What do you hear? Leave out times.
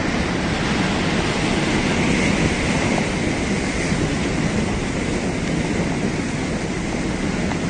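Sea surf breaking and washing over a rocky breakwater, with strong wind buffeting the microphone.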